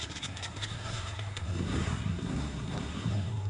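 Motorcycle engines running, with an engine note that rises and falls about halfway through.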